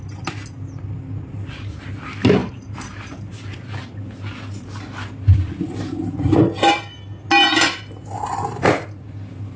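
Stainless steel kitchen containers, lids and pots being handled on a stone counter: scattered knocks and clatter, with two louder ringing metal clinks around six and a half and seven and a half seconds in.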